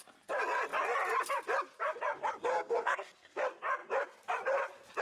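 Guard dogs barking hard behind a fence: a longer run of barking near the start, then sharp barks in quick succession, about three a second.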